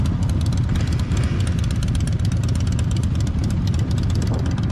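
Motorcycle engine idling at a standstill, a steady low rumble with rapid even firing pulses.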